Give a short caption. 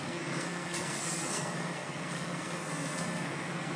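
Boat's engine droning steadily, heard inside the wheelhouse, with scattered sharp knocks and rattles over it.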